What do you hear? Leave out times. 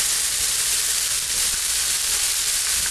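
Chicken breasts under a grill press and freshly added blanched broccoli and carrot slices sizzling on a hot flat top griddle: a steady hiss.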